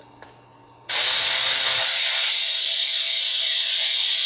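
Small cordless electric screwdriver running, driving a screw into a plastic RC portal axle housing. Its motor whine starts suddenly about a second in and then runs steadily.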